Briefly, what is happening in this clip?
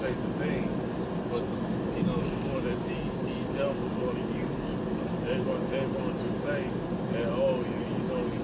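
Steady engine and tyre noise heard from inside a vehicle's cab cruising at highway speed.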